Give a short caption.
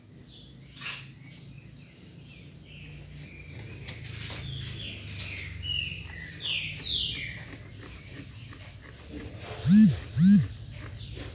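Birds chirping in the background.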